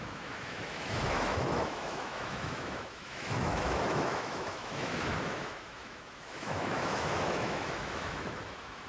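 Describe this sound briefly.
Small waves breaking and washing up a sandy beach.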